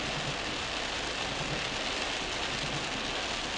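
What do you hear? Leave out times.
Heavy rain falling steadily on a car's windscreen and roof, heard from inside the car, with a faint low pulsing underneath.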